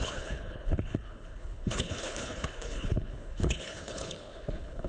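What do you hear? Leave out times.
A dozen or so sharp, irregularly spaced cracks and thuds of airsoft gunfire and BBs striking the arena's walls and barrels.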